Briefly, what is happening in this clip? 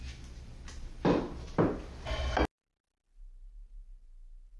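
Stanley No. 5 jack plane shaving the edge of a board.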